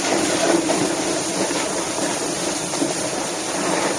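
Steady rushing noise of riding down a snow slope: a board sliding over packed snow, with wind on the microphone.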